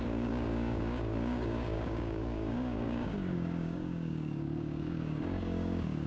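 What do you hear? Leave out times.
Dirt bike engine running under changing throttle, its pitch rising and falling.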